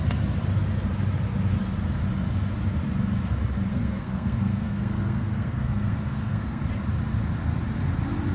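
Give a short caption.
Road traffic: a steady low rumble of passing vehicles.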